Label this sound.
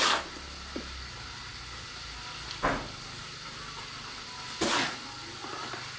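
cement work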